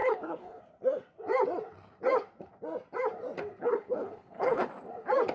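Central Asian Shepherd (Alabai) dogs barking over and over, about two to three barks a second, at a stranger who has been teasing them.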